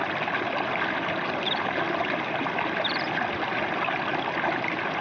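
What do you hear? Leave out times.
Water trickling and babbling steadily over stones in a small stream.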